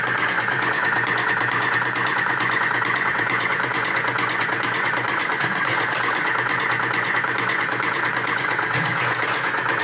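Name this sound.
cigarette filling machine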